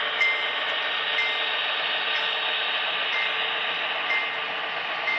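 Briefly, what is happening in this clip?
Model train locomotives running past on the layout track: a steady whirr of motors and rolling wheels.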